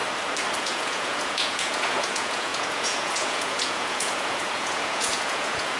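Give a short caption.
Steady rain hissing down onto a wet courtyard, with many individual drips ticking on top.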